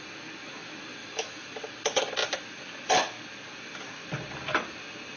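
A spoon stirring thick macaroni and cheese in a stainless steel pot: a few scattered knocks and scrapes against the pot, the loudest about two and a half seconds in, over a steady background noise.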